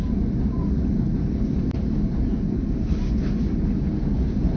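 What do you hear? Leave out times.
NJ Transit commuter train running along the track, heard from inside the passenger car as a steady low rumble with a few faint clicks from the rails.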